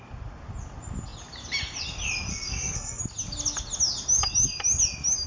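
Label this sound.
songbird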